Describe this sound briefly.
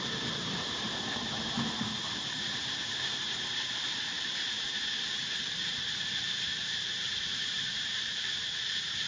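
A steady chorus of insects, an unbroken high-pitched buzzing drone.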